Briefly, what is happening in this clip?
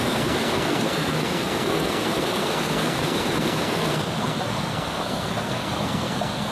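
Creek water rushing over rocks and small cascades, a steady loud rush that shifts a little in tone and loudness a few times.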